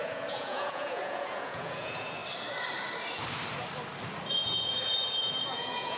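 Echoing voices of players and spectators in a large sports hall during a volleyball match, with occasional ball bounces. Near the end a steady high whistle tone sounds for about a second.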